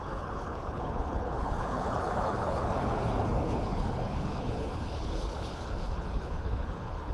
Muhlenberg College Hillel, West Chew Street, Allentown, PA, USA - Albright Graveyard Interruptions
This is a recording of N Albright Street, directly in front of a graveyard. The street is typically completely silent aside from wind, passing cars and occasional crows who make sounds in trees bordering the graveyard. This particular morning there were many passing cars, crowns and wind motions interrupting the silence.